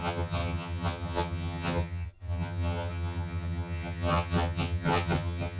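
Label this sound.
whisk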